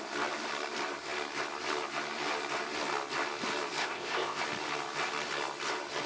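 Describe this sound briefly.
Radio-controlled helicopter flying aerobatics: its motor and spinning main rotor blades running loud and steady through flips and tumbles.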